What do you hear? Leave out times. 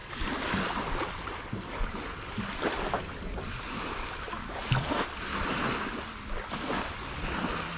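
Wind on the microphone over sea waves washing in, the noise rising and falling in uneven surges.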